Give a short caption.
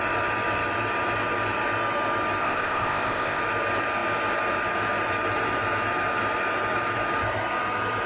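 Handheld embossing heat gun running steadily, its fan blowing with a thin steady whine, as it heats and melts embossing powder on a stamped card.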